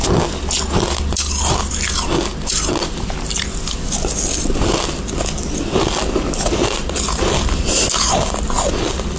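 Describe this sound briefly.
Close-up crunching and chewing of crushed ice, bitten off a metal spoon, with irregular sharp crunches throughout and the spoon scraping into the bowl of ice between bites.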